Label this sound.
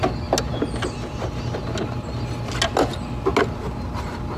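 hand tools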